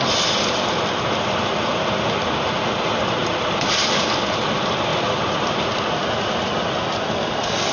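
Pancakes sizzling steadily in a hot oiled pan, with three brief louder sizzles as pancakes are flipped over onto their raw side.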